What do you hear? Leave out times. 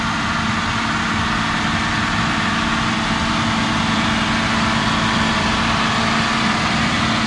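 Tractor engine running steadily as the tractor pulls a manure tanker across the field, growing gradually louder as it comes closer.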